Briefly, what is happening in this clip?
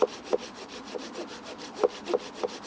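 Folding bushcraft saw (Laplander) cutting into a dead birch log with steady back-and-forth strokes.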